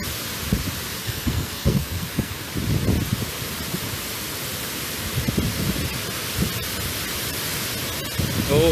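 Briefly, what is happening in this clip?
Tropical cyclone wind rushing through trees and buffeting the microphone.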